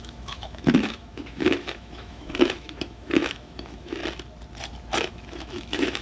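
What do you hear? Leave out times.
Close-miked crunching and chewing of crisp snack chips.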